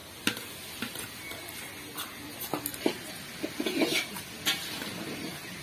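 Eating by hand from a steel plate: scattered sharp clicks and taps of fingers and food against the plate as rice and small-snail curry are mixed and picked up, with softer mouth noises near the middle.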